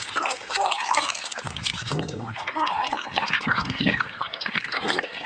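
Water trickling and dripping off a kayak paddle, with small splashes as the blades work the canal water; a busy, crackling patter of drips.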